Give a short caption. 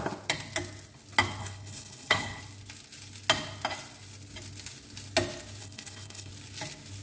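Cooked rice being reheated in a non-stick frying pan: a light sizzle with a metal spoon stirring, scraping and knocking against the pan.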